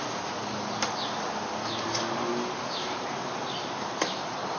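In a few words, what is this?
bird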